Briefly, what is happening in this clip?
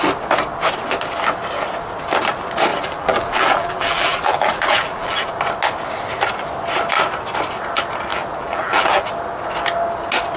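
Scissors cutting through stiff birch bark.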